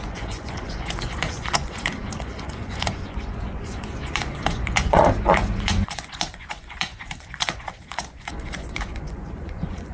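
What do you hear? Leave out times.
Silicone spatula stirring a soft butter-and-sugar dough in a glass bowl: repeated short scrapes and taps against the glass and wet, sticky mixing.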